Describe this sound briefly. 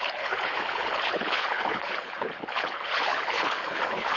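Kayak paddling: water splashing and rushing off the paddle blades in repeated swells, with occasional sharp clicks.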